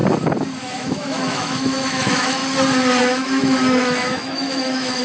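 Passenger train coaches rolling slowly past as the train brakes to a stop, with a steady high-pitched squeal of several held tones from the braking wheels; a higher whistle-like tone joins near the end.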